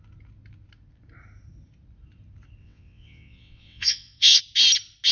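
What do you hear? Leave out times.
Black francolin calling: a faint lead-in note.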